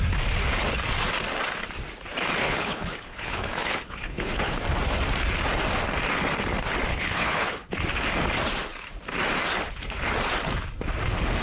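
Skis scraping over firm, bumpy snow in bursts as each turn is made, with brief lulls between turns, over a low rumble of wind on the microphone.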